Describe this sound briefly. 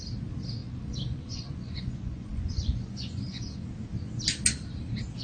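Small birds chirping many times over in quick short notes, faint, over a low steady rumble.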